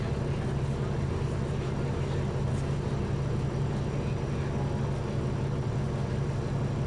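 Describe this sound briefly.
Cabin of a 2009 NABI 416.15 transit bus, heard from near the back: the diesel engine's steady low drone, with light rattles from the interior. For most of it the bus is stopped at a red light, so the engine is idling.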